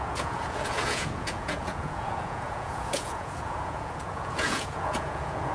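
Wet cement mortar being scooped and dropped in lumps onto a concrete slab, with short scrapes and knocks, the strongest about a second in and again near the end. A steady low rumble runs underneath.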